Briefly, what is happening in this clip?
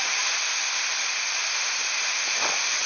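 Waterfall rushing close by, a steady hiss of falling water.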